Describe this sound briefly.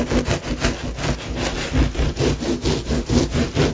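A serrated bread knife saws back and forth through a stack of white sandwich bread slices to trim off the crusts, the blade rasping on the crust.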